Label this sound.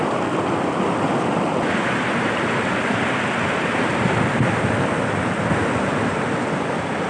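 floodwater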